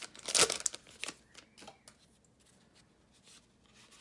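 Crinkling of a torn foil booster-pack wrapper as a stack of trading cards is pulled out of it, loudest in the first second. After that only faint rustling and ticks of the cards being handled.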